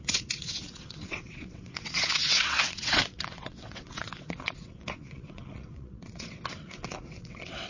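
Christmas wrapping paper being torn and crinkled off a book by a child's hands. Sharp crackles throughout, with one longer, louder rip about two seconds in and another run of tearing near the end.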